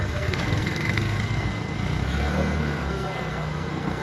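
Street background noise: a steady low engine rumble, like traffic or an idling vehicle, with indistinct voices.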